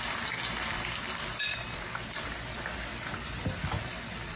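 Cut okra deep-frying in a pan of hot oil: a steady sizzle with scattered crackles and pops, and one sharper click about one and a half seconds in.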